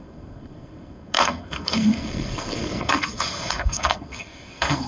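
A sheet of paper being handled and shifted, rustling and crackling. It starts about a second in with a sharp crackle, followed by a run of irregular crinkles and clicks.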